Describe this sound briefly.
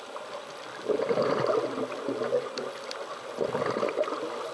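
Scuba diver breathing through a regulator underwater.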